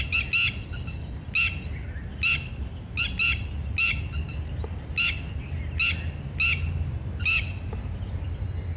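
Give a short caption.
A colony of lapwings calling.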